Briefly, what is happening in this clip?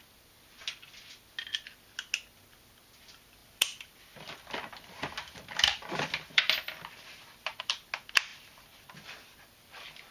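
Irregular metallic clicks and knocks of hand tools and sockets being handled and set against a riding-mower deck's spindle housing and bolts.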